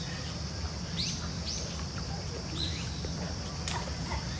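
Otters squealing as they fight: several short, high calls that fall in pitch, over a steady insect drone.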